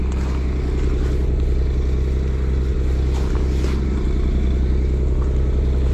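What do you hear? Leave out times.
A vehicle engine running with a steady low drone.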